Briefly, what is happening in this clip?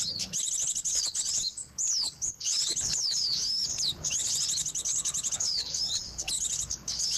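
Bird-lure recording of many small songbirds chattering.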